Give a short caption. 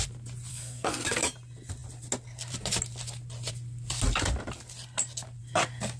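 Cat food dishes and a spoon being handled while cats are fed: an irregular run of clinks, knocks and scrapes over a steady low hum.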